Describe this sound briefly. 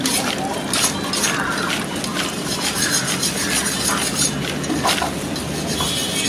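Scoop and metal jug clinking and scraping against a large metal vessel as a milky junnu mixture is stirred and dipped out to pour into clay pots: a run of sharp clicks and clinks over steady background noise.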